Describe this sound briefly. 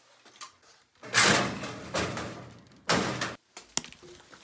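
Metal locker door and gear clattering as uniform items are hung on the locker's hooks and the door is handled.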